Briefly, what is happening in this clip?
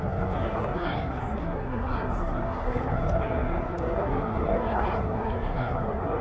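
Steady background hubbub of many indistinct voices, with a few faint clicks scattered through it.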